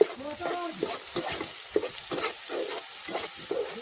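Sliced onions and garlic sizzling in hot oil in a metal karahi. A perforated metal spatula stirs them, scraping and clicking irregularly against the pan.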